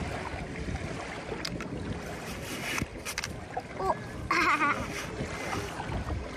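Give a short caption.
Wind buffeting the microphone, a steady low rumble, with a few faint scrapes and taps of a plastic sand spade digging in sand.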